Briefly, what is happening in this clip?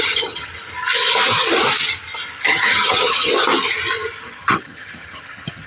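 Mutton sizzling in an aluminium pressure cooker while a wooden spatula stirs it, with scraping and knocks against the pot.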